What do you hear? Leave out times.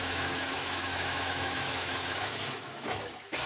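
Electric 53 mm jet drive unit running submerged in a bathtub at about half throttle: the motor hums steadily under the noise of the jet churning and splashing the water.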